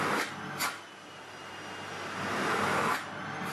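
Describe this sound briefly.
Henry vacuum cleaner running, with a hand held over and lifted from the open hose inlet on its body to test the suction. The air noise swells and falls away again and again, with several short, sharp rushes of air.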